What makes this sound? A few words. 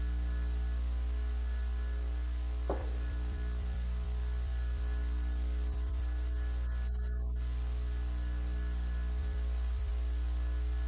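mains hum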